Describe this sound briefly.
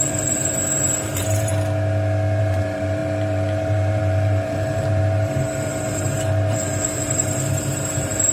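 Drill press motor running steadily while a freshly resharpened twist drill bores into aluminium.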